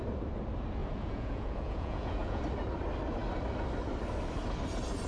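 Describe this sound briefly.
Loaded freight gondolas of a trash train rolling past, their steel wheels making a loud, steady rumble on the rails.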